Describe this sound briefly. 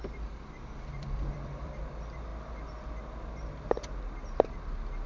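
Car driving in city traffic, heard from inside the cabin: a steady low engine and road rumble.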